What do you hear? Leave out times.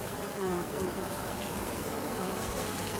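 Honey bees buzzing on an open hive frame: a steady low hum of many bees, with single bees buzzing close by now and then in short wavering tones.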